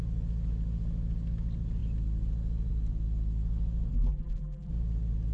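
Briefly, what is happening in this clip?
A car's engine running steadily with a low rumble.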